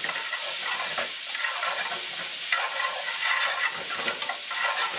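Diced onions and garlic sizzling in butter in a hot skillet while metal tongs stir them, with frequent light clicks and scrapes of the tongs against the pan. The aromatics are being sweated to release their flavour.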